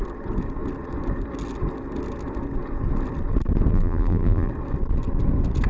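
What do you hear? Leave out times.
Riding noise from a bicycle-mounted camera: road and wind rumble with frequent small rattles and clicks.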